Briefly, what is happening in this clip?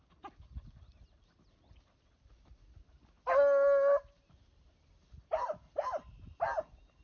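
Hound baying while trailing on scent.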